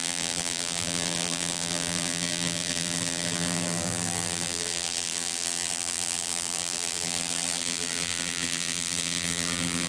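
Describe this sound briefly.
CO2 laser cutting machine cutting sheet metal: a steady hiss from the cutting head, with a low machine hum that starts and stops several times as the head moves between cuts.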